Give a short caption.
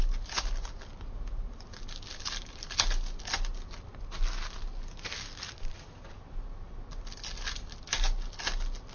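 Foil trading-card packs being ripped open one after another.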